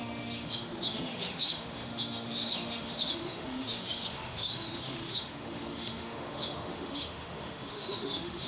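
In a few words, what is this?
songbird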